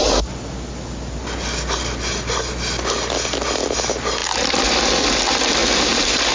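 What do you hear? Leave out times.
A man breathing heavily.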